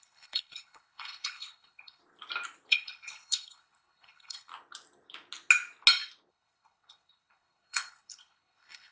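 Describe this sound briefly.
Eating a fried chicken drumstick close to the microphone: irregular wet chewing and lip-smacking clicks, with a fork clicking and scraping on a ceramic plate.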